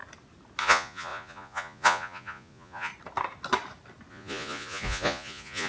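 Plastic toy packaging being handled and opened: scattered small clicks and crackles, then steady crinkling from about two-thirds of the way in as a wrapped accessory is unwrapped.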